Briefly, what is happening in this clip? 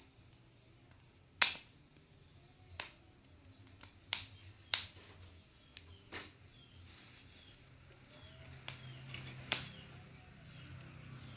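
A handful of sharp pops and clicks.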